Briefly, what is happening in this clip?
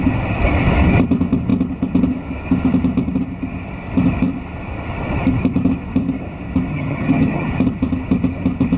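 Keio Line electric commuter train running, heard from inside the carriage.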